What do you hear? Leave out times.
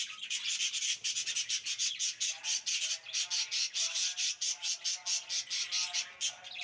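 A flock of budgerigars in an aviary chattering continuously, a dense mix of rapid chirps, warbles and squawks.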